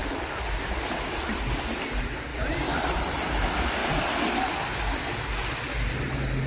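Small sea waves washing in the shallows, a steady wash of surf noise with a low rumble of wind on the microphone.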